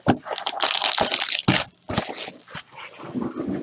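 Plastic wrapping on a trading-card box crinkling and tearing as it is pulled open by hand: a rapid, dense crackle for about two seconds, then quieter rustling and handling.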